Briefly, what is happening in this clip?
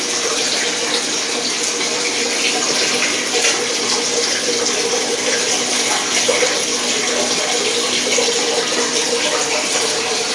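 A steady rushing noise, like running water, with a constant low hum under it, lasting the whole time.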